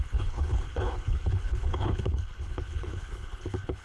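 Shallow river water splashing and sloshing right at an action camera held just above the surface, with a low rumble of wind and handling on the microphone and many small knocks.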